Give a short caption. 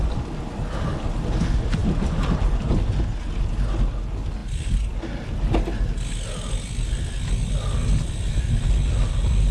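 Gravel bike rattling and clattering over a rough dirt trail, with a steady low rumble of tyres and wind on the camera microphone.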